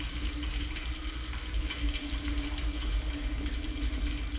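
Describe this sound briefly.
Hot cooking oil frying with a faint, steady crackle over a steady low hum.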